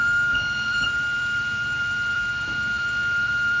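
A ciphering pipe-organ pipe: one high note sounding steadily, unbroken, because a broken leather lets wind into the pipe all the time.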